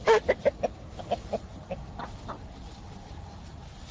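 Chickens clucking as they feed: a quick run of short clucks, loudest in the first second and thinning out by about two and a half seconds.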